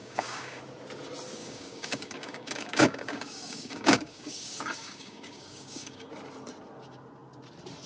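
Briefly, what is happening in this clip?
Plastic retaining clips of a Lexus CT's leather-covered center-console side trim panel snapping loose as the panel is pulled off. The panel rubs and rustles throughout, with a handful of sharp snaps.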